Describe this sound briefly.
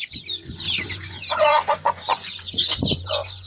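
A crowd of chicks peeping without pause in rapid high cheeps, with adult hens clucking now and then.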